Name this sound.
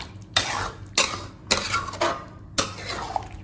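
spatula in pan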